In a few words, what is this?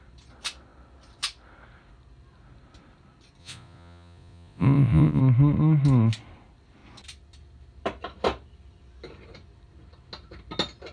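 lock parts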